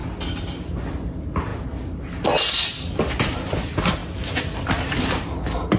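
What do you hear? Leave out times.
Handling noises from someone working on a golf cart: a few soft knocks.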